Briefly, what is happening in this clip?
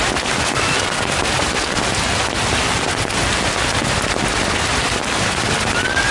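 Steady rain falling on forest foliage, a dense hiss full of individual drop ticks.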